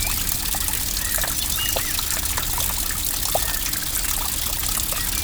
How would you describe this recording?
We are in an abandoned farm. A constant rain is falling since this morning. A dismantled gutter dribble on the nettles.